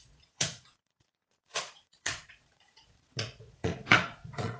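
Plastic K'nex rods and connectors snapping together in four sharp clicks, then a denser clatter of plastic parts knocking on a wooden tabletop as the model is set down, loudest about four seconds in.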